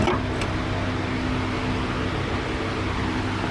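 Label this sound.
plastic panel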